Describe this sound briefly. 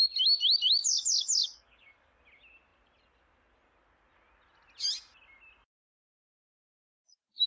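Double-collared seedeater (coleiro) singing.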